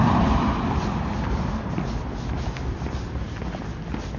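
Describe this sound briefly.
A road vehicle passing on the street.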